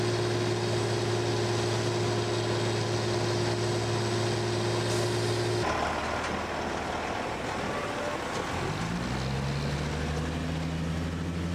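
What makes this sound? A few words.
truck engine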